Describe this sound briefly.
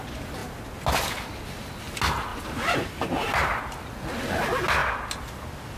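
Hatchet chopping and splitting firewood into kindling on a chopping log: about a dozen sharp wooden strikes at irregular spacing.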